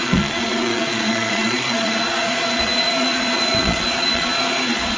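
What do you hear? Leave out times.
Upright vacuum cleaner running on carpeted stairs: a steady high motor whine over a lower hum that wavers and dips as the head is worked over the treads.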